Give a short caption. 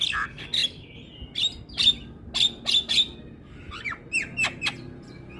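Caged Javan myna singing at full tilt.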